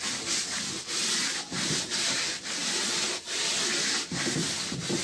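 Chalk being wiped off a blackboard by hand: repeated hissy rubbing strokes across the board's surface.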